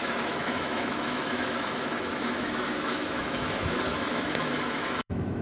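Steady background noise with a faint hum, dropping out for an instant about five seconds in.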